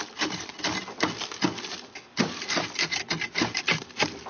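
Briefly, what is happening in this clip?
A hand chisel chipping and scraping at thick ice and frost built up inside a freezer.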